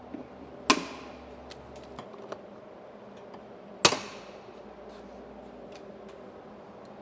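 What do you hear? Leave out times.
Hand pop-rivet gun setting rivets through the snorkel spigot's flange into the airbox: three sharp snaps as the rivet mandrels break.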